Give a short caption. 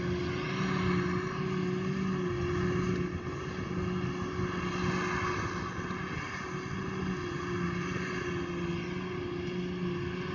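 Claas Jaguar 880 self-propelled forage harvester running under load while chopping grass silage and blowing it into a trailer alongside.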